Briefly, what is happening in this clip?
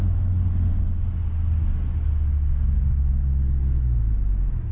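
Audi S3 8P's turbocharged four-cylinder engine heard from inside the cabin while driving.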